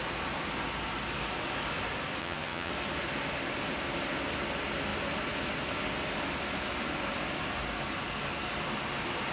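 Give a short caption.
Steady, even hiss of room noise.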